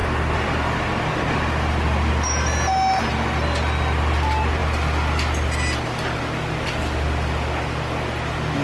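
DJI Phantom 4 powered up on the bench, its camera gimbal motors moving the camera through the start-up self-check, with brief high whines and faint ticks about two and a half seconds in. A steady low hum runs underneath.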